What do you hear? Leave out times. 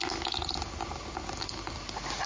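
A few sharp clicks and clinks of glassware and a spatula against a glass mixing bowl.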